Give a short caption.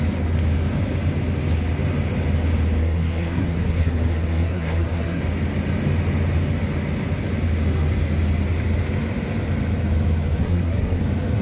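Pindad excavator's engine running steadily with a low drone, heard from inside the operator's cab as the boom and bucket work in the pit.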